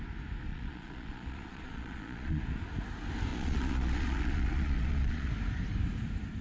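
A motor vehicle passes close by on the road, a rumble with tyre hiss that builds to its loudest about three and a half to four and a half seconds in and then fades away.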